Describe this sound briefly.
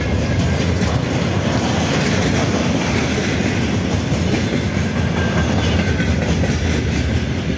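Freight train hauled by a VL10u electric locomotive approaching and passing close by. The locomotive's whine falls in pitch as it goes by.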